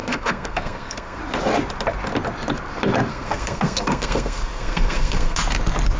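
Scattered plastic clicks and knocks as a coolant expansion tank is handled and pressed into place in a car's engine bay, with a low rumble building over the last few seconds.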